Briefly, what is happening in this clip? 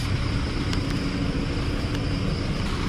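Steady engine hum, with a few sharp clicks over it and a faint steady high hiss.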